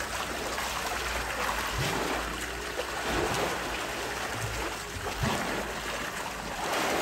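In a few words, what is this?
water splashing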